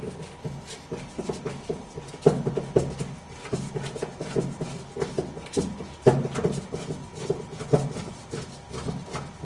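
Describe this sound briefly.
A hand ratchet clicking in quick, irregular runs as it turns a socket on a long extension, working a rusted, drilled bolt loose.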